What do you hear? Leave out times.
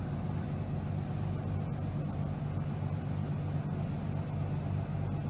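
Passenger ferry's engines droning steadily, heard on board over the rush of water and hull noise.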